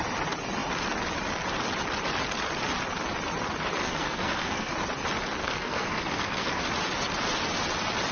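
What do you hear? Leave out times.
Steady, loud rush of wind over the microphone mixed with the running noise of a fast express passenger train, heard from the side of the moving coach.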